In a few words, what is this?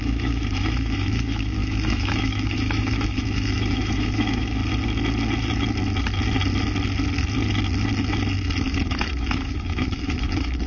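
engine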